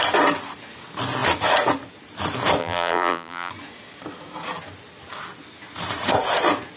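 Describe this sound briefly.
Chef's knife dicing eggplant into small cubes on a wooden cutting board: irregular knocks of the blade through the flesh onto the board.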